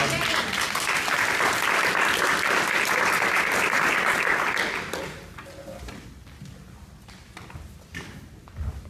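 A group of people applauding, building quickly, holding for a few seconds and dying away about five seconds in, with voices talking under and after it.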